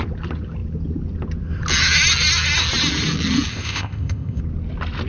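Small fishing boat's outboard motor idling steadily, with a loud rushing hiss lasting about two seconds near the middle and a few light clicks.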